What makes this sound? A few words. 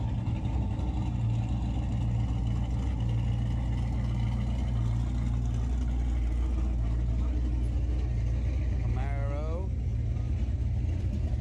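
car engine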